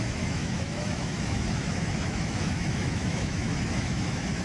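Loud, steady rushing of a muddy flash-flood torrent.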